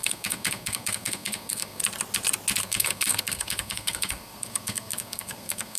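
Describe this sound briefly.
Fast typing on a mechanical keyboard with Cherry MX Blue tactile click switches: a dense run of crisp, loud clicks as the keys are pressed and bottomed out.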